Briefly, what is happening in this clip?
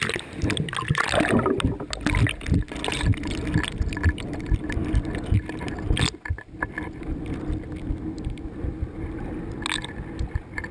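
Action camera in its waterproof housing being lowered into the sea on a hand line, heard from the camera itself.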